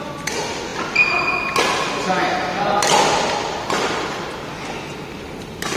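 Badminton rackets striking a shuttlecock: four sharp, separate hits spread over the few seconds, each ringing briefly in a large echoing hall. Short bits of players' voices fall between the hits.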